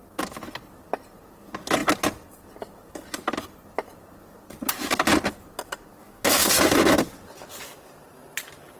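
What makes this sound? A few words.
water tap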